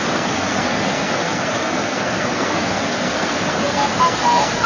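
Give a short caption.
A river in flood rushing over rocks in white-water rapids: a steady, full roar of water.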